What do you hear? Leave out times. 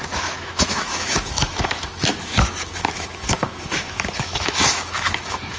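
A small cardboard retail box being opened and handled: scattered clicks, scrapes and rustles of cardboard and paper, with a few sharper snaps.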